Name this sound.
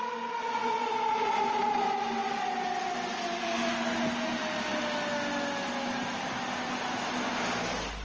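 fire siren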